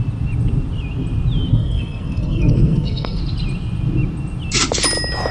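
Putter striking a golf ball with a light click, then about a second and a half later the ball dropping into the metal hole cup with a clatter and a ringing clang: a holed putt. Wind rumble and birdsong underneath.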